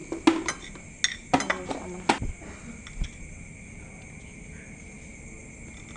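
Small kitchen knife clinking against a glass plate while shallots and chilies are sliced by hand over it. A quick run of sharp clinks comes in the first two and a half seconds, with a dull knock about three seconds in, then only an occasional tick.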